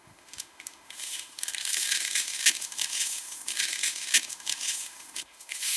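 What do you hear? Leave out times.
Brown parchment paper crinkling and rustling in irregular bursts as raw meat is lifted and turned on it.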